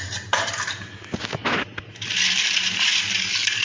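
Fried appalams (papads) being handled and laid on a steel plate: dry crisp crackling. A few sharp clicks come in the first two seconds, then a longer crackling rustle through the middle.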